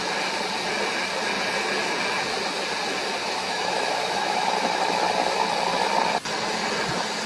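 Steady hiss of outdoor ambient noise, with a momentary dropout about six seconds in.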